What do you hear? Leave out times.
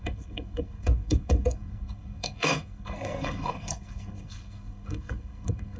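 Lock pick and tension wrench working the pins of a six-pin Euro profile cylinder.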